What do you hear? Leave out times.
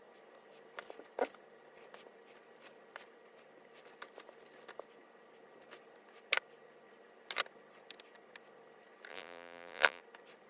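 Small scissors snipping sock fabric, with scattered sharp clicks from handling the scissors and fabric pieces at irregular intervals over a faint steady hum.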